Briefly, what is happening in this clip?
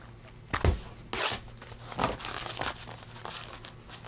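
A trading-card hobby box being handled and opened: crinkling and tearing of its packaging with scattered sharp rustles and knocks.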